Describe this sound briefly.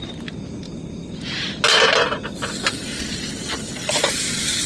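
Bread frying in a small pan on a camp stove.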